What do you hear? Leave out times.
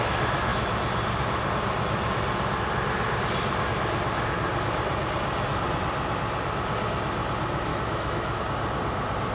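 Class 66 diesel locomotive's EMD two-stroke V12 engine powering away as a light engine.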